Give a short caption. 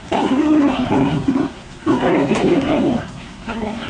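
Whippet play-growling over a toy held in its mouth.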